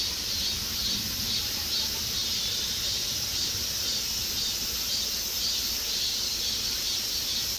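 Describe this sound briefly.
Steady chorus of insects shrilling, a rapid high-pitched pulsing that carries on without a break.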